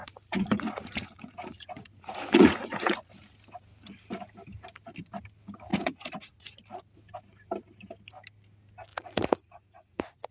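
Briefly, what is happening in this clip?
Irregular clicks, knocks and rustles as fishing handlines are hauled in and handled in a small wooden outrigger boat.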